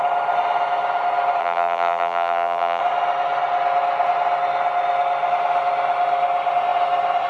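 O scale model freight train rolling past on three-rail track: a steady whirring hum with one held tone.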